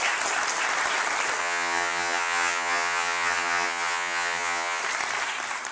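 Audience applauding: a dense crowd of clapping that starts suddenly and holds steady and loud.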